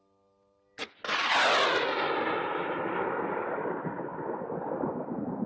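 FIM-92 Stinger missile launch: a sharp pop about a second in, then the missile's rocket motor lighting with a loud rush that falls steadily in pitch and slowly fades as the missile flies away.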